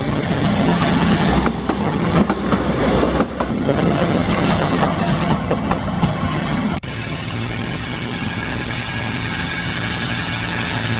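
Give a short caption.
Narrow-gauge diesel train rolling past, its engine running under a clatter of knocks from the cars.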